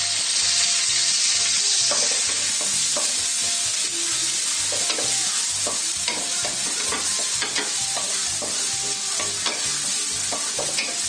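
Chopped garlic and ginger sizzling in hot oil in a wok, stirred with a wooden spatula that clicks and scrapes against the pan.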